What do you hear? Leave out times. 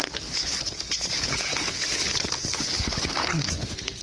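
A person crawling on their belly across a crawl space's dirt floor strewn with brick debris, body and phone scraping and crackling over the dirt and grit.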